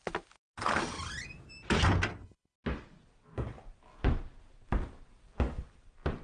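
A door creaking open, then banging shut about one and a half seconds in. Evenly spaced footsteps follow, about seven steps.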